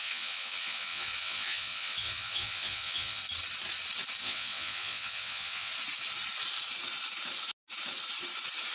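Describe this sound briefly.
Chopped onion, mint, garlic and green chilli sizzling in hot ghee with cumin in a small pan, stirred with a spoon.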